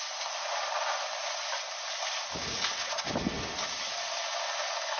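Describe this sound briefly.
Oxy-fuel cutting torch hissing steadily as it burns through thick steel plate, with a few brief dips and clicks along the cut.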